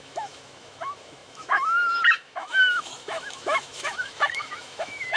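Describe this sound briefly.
A dog whining and yelping in about a dozen short, pitch-bending cries.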